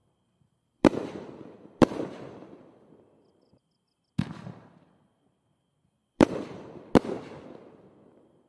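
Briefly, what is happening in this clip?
Brothers Pack'N Heat six-inch double-break canister shells firing and bursting in succession.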